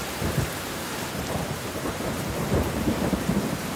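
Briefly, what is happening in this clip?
Steady rain with several rolls of thunder.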